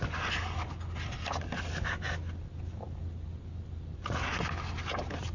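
Glossy pages of a gallery book being turned by hand: soft paper rustling and sliding in two spells, the second about four seconds in with a sharp flick of the page.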